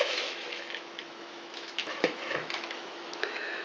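Chocolate streusel crumbs being tipped from a plastic mixing bowl and scattered by hand onto a cake in a springform pan. A short, louder rustle at the start is followed by fainter crumbly rustling and a few light clicks and taps.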